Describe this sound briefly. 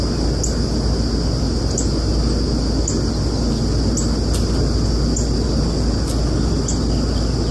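Dawn insect chorus holding a steady high trill.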